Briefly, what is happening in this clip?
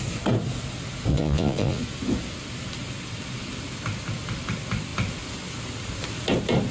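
Pork mince sizzling in a wok over a gas burner, with a metal ladle scraping and clacking against the wok in irregular runs.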